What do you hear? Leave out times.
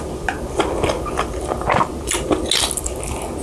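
Close-miked chewing of crunchy food.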